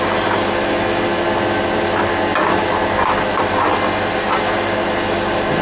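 Light clicks and knocks, about five of them in two seconds starting about two and a half seconds in, as the rear bodywork tail section of a Moto Guzzi Centauro is lifted off the bike's frame, over a steady hiss.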